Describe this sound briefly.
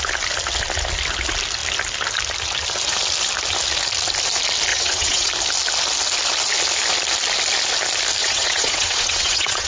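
Battered shrimp deep-frying in hot oil in a cast-iron cauldron.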